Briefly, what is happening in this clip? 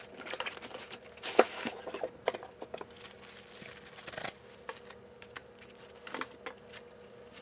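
Plastic wrapping and packing foam crinkling and rustling as a plastic-wrapped tabletop melting furnace is handled and pulled out of its cardboard box.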